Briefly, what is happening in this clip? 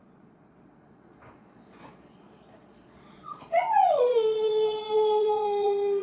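Siberian husky howling for its absent owner.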